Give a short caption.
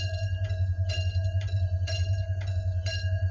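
Level crossing warning bell ringing in regular, evenly spaced strokes, over the low running of a diesel locomotive hauling a passenger train.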